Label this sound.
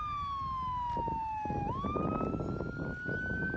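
siren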